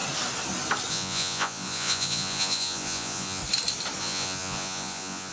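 Aerosol can of solvent-based satin spray varnish spraying in one long, steady hiss that cuts off shortly before the end, with a few faint clicks over it.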